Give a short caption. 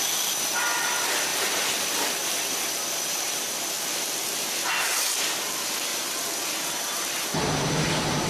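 Foam sheet production line machinery running.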